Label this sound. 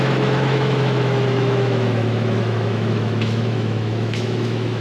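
SUV engine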